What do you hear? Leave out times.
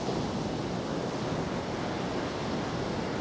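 Ocean surf breaking on a sandy beach.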